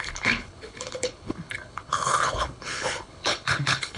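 Plastic gummy-vitamin bottle being handled and opened: sharp clicks and knocks of the cap and bottle near the start and again near the end, with a rustle in the middle as gummies are worked out of it.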